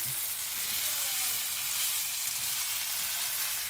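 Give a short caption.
Chopped beef lung and onions with tomato paste sizzling steadily as they fry in oil in a pan, stirred now and then with a few short knocks.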